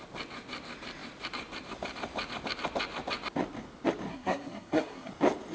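Brush working oil paint onto canvas in quick short scratchy strokes, about five a second. The strokes grow louder, with several harder dabs in the last two seconds.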